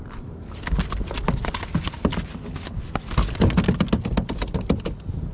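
Fishing reel being cranked to reel in a line, a fast, uneven run of small clicks and knocks from about half a second in, stopping near the end.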